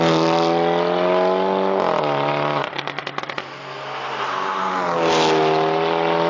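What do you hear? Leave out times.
Stage 2 Hyundai i30N DCT's turbocharged four-cylinder engine and exhaust driving hard.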